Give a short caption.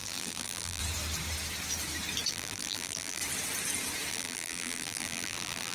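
Steady rain falling.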